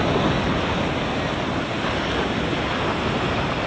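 Sea surf churning and foaming close around the microphone, a steady rushing wash of whitewater, with wind buffeting the microphone.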